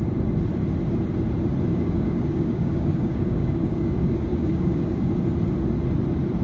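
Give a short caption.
Steady low rumble of engine and airflow noise inside a jet airliner's cabin in flight.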